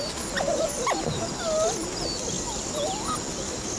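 African wild dog pups making soft, short high squeaks that rise and fall, scattered through, as the piled-up litter settles down after feeding.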